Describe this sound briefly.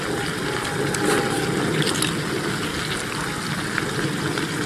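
Spicy dry pot of stir-fried food bubbling and sizzling in a steel wok on a tabletop burner: a steady hiss, with a few light clicks.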